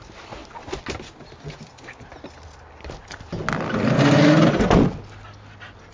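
Sliding side door of a Ram van pulled shut: it rumbles along its track for about a second and a half, growing louder, and latches with a slam. A few light knocks and clicks of gear being handled come before it.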